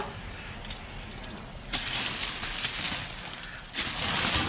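Plastic garbage bags rustling and crinkling as they are handled. The crinkling starts suddenly about two seconds in, pauses briefly, and starts again near the end.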